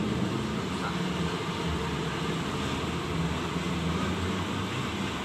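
Steady mechanical drone with an even hiss, the background noise of a motorcycle workshop, with no distinct events.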